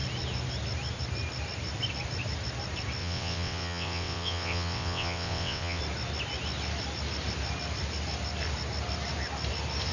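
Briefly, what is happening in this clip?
Rural outdoor ambience: an insect trilling steadily in a high, fast pulse.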